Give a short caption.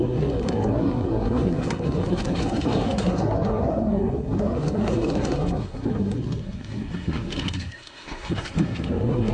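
Specialized Rockhopper 29er mountain bike ridden fast on a dirt trail: steady wind and tyre noise on a GoPro microphone, with frequent rattles and clacks from the bike over bumps.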